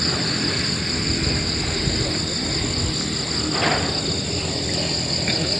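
Steady high-pitched chorus of insects such as crickets, over a continuous low rumble, with a brief rush of noise about three and a half seconds in.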